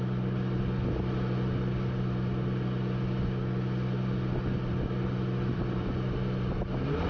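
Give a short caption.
Ventrac 4500Z compact tractor's engine running steadily while working the KX480 snowblower.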